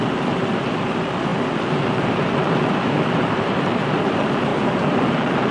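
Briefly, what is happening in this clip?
Ramjet engine of the Burya cruise missile's sustainer stage running on a ground fire-test stand: a steady rushing noise with a faint hum beneath.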